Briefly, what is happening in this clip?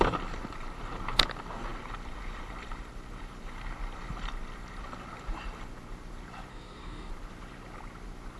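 Water sloshing and lapping against plastic kayak hulls on a choppy current.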